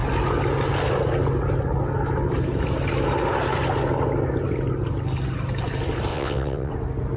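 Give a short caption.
Lake water sloshing and splashing around a person wading waist-deep and sweeping the water with her hands, swelling louder a few times, over a steady low rumble of wind on the microphone.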